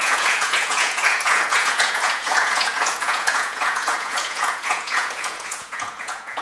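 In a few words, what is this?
applause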